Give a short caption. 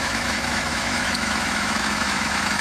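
Walk-behind tractor engine running steadily at constant speed, turning a homemade screw-cone log splitter fitted in place of a wheel while logs are pushed onto the cone.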